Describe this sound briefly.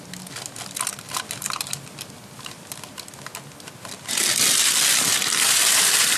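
Masking tape being handled, torn and peeled from gauge needles, with crinkling and scattered clicks.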